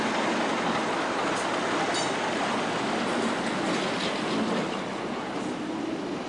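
Class 37 diesel-electric locomotive with its English Electric V12 engine passing close by, its engine and its wheels on the rails making a steady, fairly loud noise.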